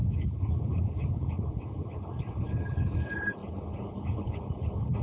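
Wind rumbling on the microphone of a bicycle-mounted camera while riding, with faint irregular ticks and a thin high tone coming and going, strongest about two to three seconds in.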